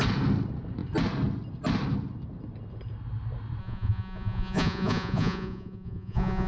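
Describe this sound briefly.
Bradley Fighting Vehicle's 25 mm turret cannon firing.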